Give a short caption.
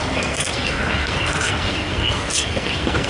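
Birds chirping, with a few short sharp crackles of dry onion skin being peeled off by hand.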